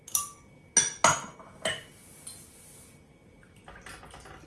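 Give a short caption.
Kitchenware clinking against a small metal saucepan and the counter as a spatula and containers are handled.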